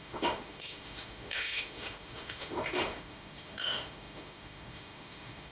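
Steel spoon clinking and scraping against a steel pot as jalebis are lifted out of sugar syrup: a string of irregular light clicks and scrapes.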